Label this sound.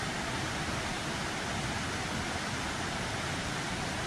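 waterfall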